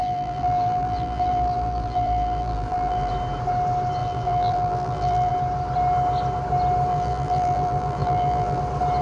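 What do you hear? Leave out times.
A level-crossing warning alarm sounds a steady tone while an SRT Alstom diesel-electric locomotive with an MTU engine, number 4146, approaches at low speed with a passenger train.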